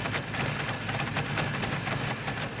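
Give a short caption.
Small air-cooled engine of a homebuilt ultralight airplane running, its propeller spinning.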